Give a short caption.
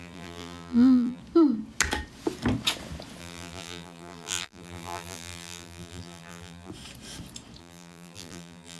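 A person chewing and biting into lobster meat.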